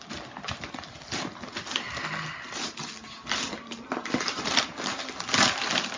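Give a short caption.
Gift wrapping paper crinkling and tearing as a present is unwrapped by hand, in a run of irregular crackles.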